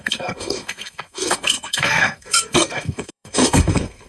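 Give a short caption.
Eating and tableware sounds: a metal spoon clinking against a glass mug and dishes in a run of short clicks.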